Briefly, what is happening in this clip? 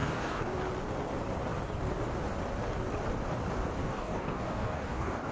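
Steady wind and road noise from a vehicle riding along a paved road, with a faint engine hum that shifts slightly in pitch.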